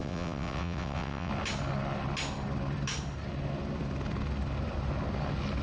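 Helicopter running on the pad, a steady low rotor and engine drone. Three short hissing bursts come around the middle.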